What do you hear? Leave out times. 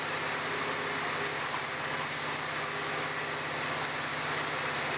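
Case 444 garden tractor engine running steadily, driving the hydraulic pump of a homemade log splitter, with a faint whine that comes and goes.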